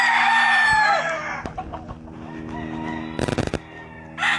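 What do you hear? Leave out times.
Roosters crowing: two long crows.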